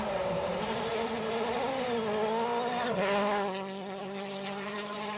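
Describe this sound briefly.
Rally cars driven flat out on a gravel special stage, their engines revving hard and rising and falling through the gears as they slide past, with tyres scrabbling on the loose surface.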